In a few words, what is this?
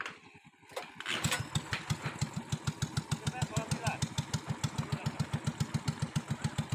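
boat engine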